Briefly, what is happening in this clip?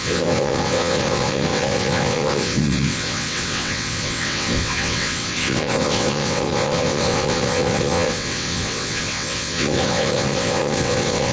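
Bathroom sink tap running.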